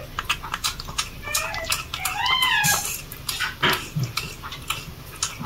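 A cat eating soft canned food from a steel bowl: faint wet chewing and lapping clicks throughout, with two short meows about one and a half and two and a half seconds in.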